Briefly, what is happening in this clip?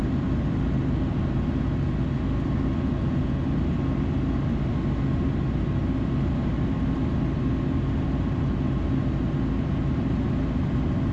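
Tracked excavator's diesel engine running steadily close by, a deep even hum.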